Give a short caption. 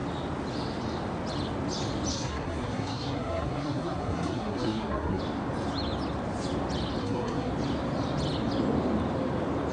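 Steady outdoor ambience: a low murmur of people and a steady hum, with faint short high chirps scattered throughout.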